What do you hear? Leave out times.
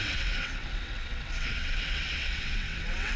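Polaris SKS 700 snowmobile's two-stroke engine revving as it is ridden.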